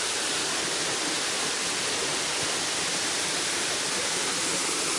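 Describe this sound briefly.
Waterfall rushing close by: a steady, loud wash of falling water.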